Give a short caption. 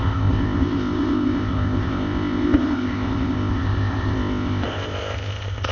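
Polaris Sportsman XP 1000 ATV's twin-cylinder engine under way, its pitch rising and falling with the throttle.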